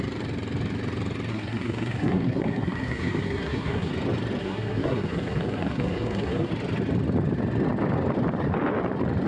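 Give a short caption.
Small motorbike engine running while riding along a road, with wind rumbling on the microphone.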